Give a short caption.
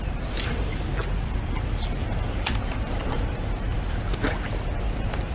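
Small lake water lapping against the rocky shore, a low steady wash.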